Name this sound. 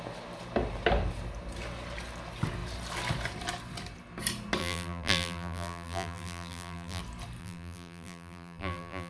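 pouring liquid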